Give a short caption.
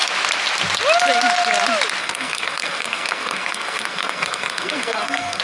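Audience applauding, a dense run of claps, with a couple of voices calling out over it.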